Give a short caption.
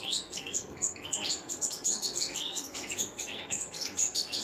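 European goldfinches twittering, a continuous fast run of short high chirps with no real pause.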